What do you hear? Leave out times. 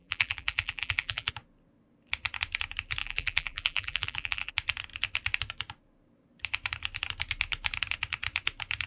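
Fast typing on a Mode65 mechanical keyboard with Krytox 205g0-lubed Drop Invyr Holy Panda tactile switches, a POM plate and GMK keycaps.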